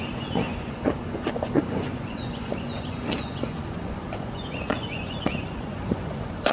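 Footsteps on asphalt with small birds chirping faintly, then, about six seconds in, one loud thud of feet landing hard from a jump, followed by a short noisy burst.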